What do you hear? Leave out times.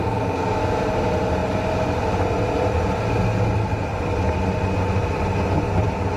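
Road and drivetrain noise from beneath a Dodge Ram pickup driving on pavement, with the front axle turning along with the wheels.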